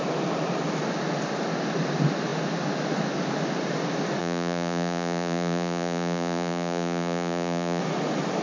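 Pyrenean mountain river flowing steadily: an even, unbroken rush of water.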